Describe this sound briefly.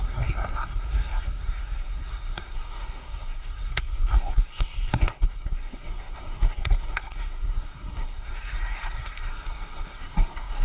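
Surf washing over a rock shelf and wind buffeting an action-camera microphone in a steady low rumble, with a few sharp clicks and knocks from handling.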